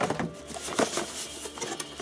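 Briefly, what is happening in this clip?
Cardboard box parts and plastic packaging being handled as a box is unpacked: scattered taps, scrapes and rustling.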